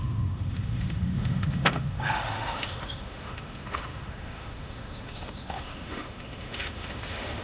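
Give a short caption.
A run of clicks and knocks.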